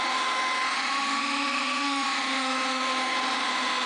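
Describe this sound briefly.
Dremel rotary tool running a coarse brush disc against a motorcycle engine casing to strip its silver lacquer: a steady high motor whine.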